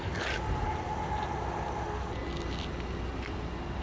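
Low, steady background rumble with a brief rustle about half a second in and a single faint click near the end.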